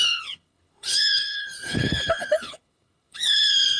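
Cat meowing and crying in three calls: a short falling meow, a longer cry with a rough, gravelly stretch in the middle, then a long, steady, high-pitched wail that starts near the end.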